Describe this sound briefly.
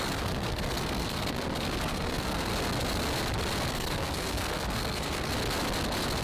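Motorcycle on the move.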